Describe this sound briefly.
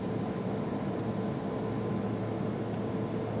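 Steady jet cabin noise inside a Boeing 767 descending on approach: the even rush of airflow and turbofan engines, with a few held humming tones over it.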